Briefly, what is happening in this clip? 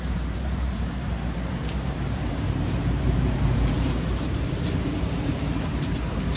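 Dry leaves crackling and rustling in scattered short bursts as monkeys move over the leaf litter, over a steady low rumble.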